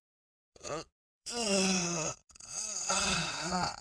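A man's voice making wordless moaning sounds: a short one about a second in, then two drawn-out moans, the second wavering up and down in pitch.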